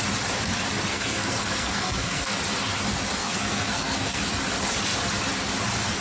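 Steady hiss of background noise with a faint low hum, broken by a few soft taps.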